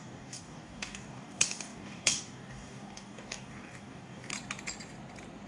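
Small sharp plastic clicks and taps from a handheld plastic luggage scale being handled, its battery cover snapped back into place over the AAA batteries. The clicks are scattered, the loudest a little over two seconds in, with a few more near the end.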